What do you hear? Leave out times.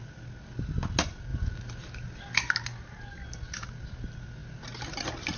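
Stainless wire balloon whisk beating an egg batter in a bowl.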